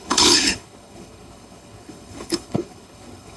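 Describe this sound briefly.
A small screwdriver working the screws in the base of a plastic hard-drive dock, with light clicks and knocks of handling.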